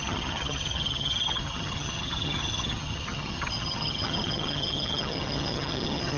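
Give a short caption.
Insects chirping at night in a steady, repeating pattern.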